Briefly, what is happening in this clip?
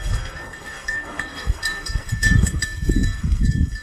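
A small bell on a bird dog's collar jingling on and off as the dog works the cover, over the rustle and thuds of someone walking through tall dry grass.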